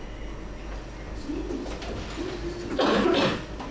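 A faint low murmur, then about three seconds in a short, loud vocal burst from a person lasting under a second.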